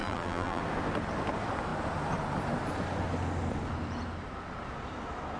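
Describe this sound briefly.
Electric suburban train running past.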